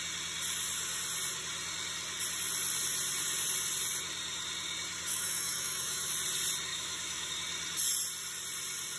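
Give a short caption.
Belt grinder running with a steady hum while an Kh12MF steel knife blade is pressed to the moving belt pass after pass to sharpen the edge.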